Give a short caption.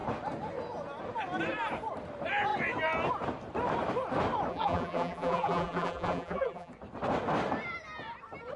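Spectators shouting and yelling over repeated sharp thuds and slaps of wrestlers' bodies hitting each other and the ring canvas.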